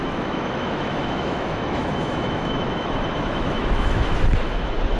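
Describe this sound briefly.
Wind rushing and buffeting over a handheld action camera's microphone as a bungee jumper hangs and swings on the cord, with a few stronger low gusts. A faint steady high tone runs underneath.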